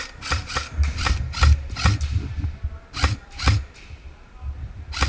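Airsoft electric rifle firing a quick string of semi-automatic shots, about four a second, then two more shots in the middle and a tight group of three near the end, with low thuds under them.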